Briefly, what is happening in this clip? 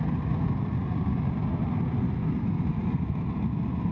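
Panavia Tornado's twin RB199 turbofan jet engines running up on the runway: a loud, steady roar.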